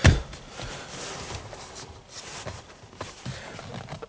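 One sharp thump about a quarter second in as a hand strikes a car's steering-wheel airbag module to seat it in the hub, followed by faint handling noise.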